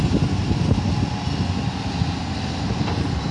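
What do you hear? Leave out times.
Caterpillar 320D hydraulic excavator's diesel engine running steadily under load while it digs, with short whining tones coming and going and an occasional knock.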